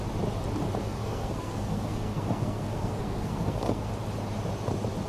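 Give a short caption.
Steady outdoor rumble and hiss, typical of wind on the camera microphone, over a constant low hum; no distinct event stands out.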